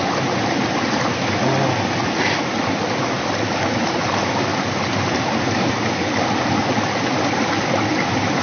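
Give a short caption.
Mountain stream running in a steady rush of water.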